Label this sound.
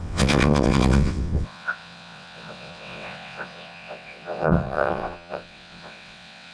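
kayak paddle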